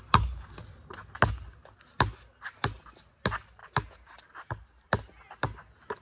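Basketball dribbled on a hard outdoor court: a string of sharp bounces, about two a second, with lighter taps between, getting softer toward the end.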